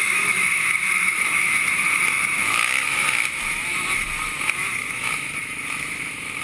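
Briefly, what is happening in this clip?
Several motocross bikes running at the starting gate, waiting for the gate to drop, the nearest bike's engine close to the microphone.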